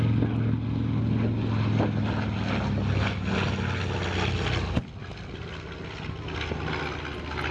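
B-25 Mitchell's twin Wright R-2600 radial engines droning steadily as the bomber flies past. The sound drops abruptly about four and a half seconds in and carries on quieter.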